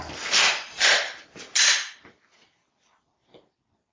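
Handling noise as a pistol is picked up and raised to aim: a knock, then three short rustles of movement, and a faint click near the end.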